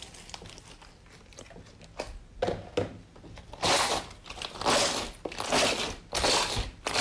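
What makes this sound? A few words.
slime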